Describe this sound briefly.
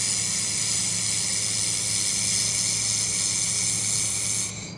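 Handheld 1000 W fiber laser welding gun running a fillet weld on 2.8 mm stainless steel.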